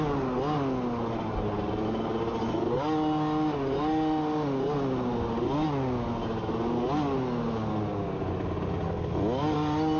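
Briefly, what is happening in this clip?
Small youth dirt bike engine heard from on board while riding, its pitch rising and dropping back again and again as the throttle is opened and eased, with a few longer stretches held at a steady speed.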